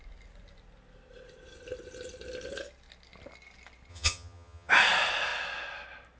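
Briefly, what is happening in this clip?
A man drinking from a glass jar close to the microphone.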